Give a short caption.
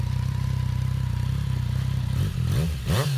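Yamaha MT-09 Tracer's three-cylinder engine idling steadily through a Scorpion aftermarket exhaust.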